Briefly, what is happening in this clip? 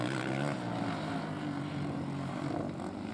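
Motocross quad (ATV) engines, a KTM among them, revving up and dropping back over and over as the quads ride a dirt track, with no break in the engine noise.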